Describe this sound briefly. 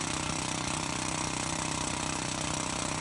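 Jackhammer drill hammering continuously as it drives a long drill rod into an earth slope, boring a hole for a soil nail. It runs loud and steady without a break.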